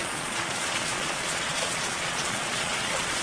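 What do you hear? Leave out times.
Steady rain falling on wet ground and pavement, a dense, even hiss with no thunder.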